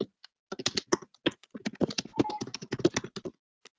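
Typing on a computer keyboard: a quick, irregular run of keystroke clicks that starts just under a second in and stops about half a second before the end.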